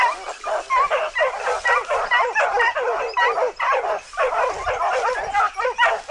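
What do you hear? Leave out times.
Several hunting dogs barking rapidly and without a break, their barks overlapping, as they bay a wild boar they hold at bay in a thicket.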